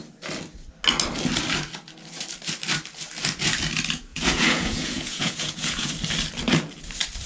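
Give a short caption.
Hand brush sweeping and scraping grit and gravel across the perforated steel plates of a gold dredge's trommel into a dustpan, in repeated scratchy strokes with brief pauses.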